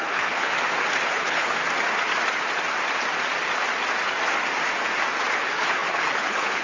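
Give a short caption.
Concert audience applauding steadily, with a dense, even clapping that holds throughout.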